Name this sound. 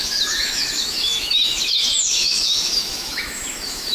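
birds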